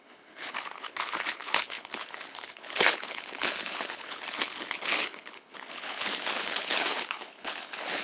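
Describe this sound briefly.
Crinkly packaging of a mystery-mini vinyl figure being torn open and handled.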